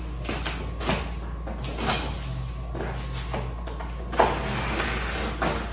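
Handling of a plastic-wrapped elevated dog bed on a table: a series of irregular knocks and clatters, the sharpest about four seconds in, followed by plastic wrapping rustling for a second or so.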